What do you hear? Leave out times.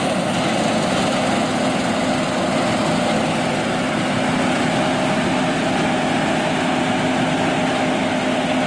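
John Deere S780 combine harvesting wheat.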